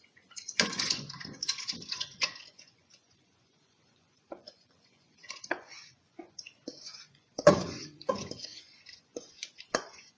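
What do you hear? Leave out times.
Thick medlar pulp, macerated with sugar and lemon juice, being spooned and poured from a bowl into a small saucepan: irregular wet plops and drips, with light knocks and scrapes of the spoon against the vessels.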